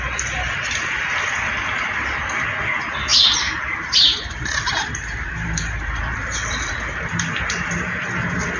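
Indian ringneck parakeets giving two short, loud squawks about three and a half seconds in, a little under a second apart, over a steady faint background hiss.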